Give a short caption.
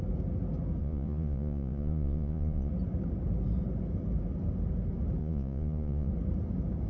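Steady low rumble inside the cabin of an Airbus A320-family airliner taxiing, its jet engines running at low power, with a faint steady hum over it.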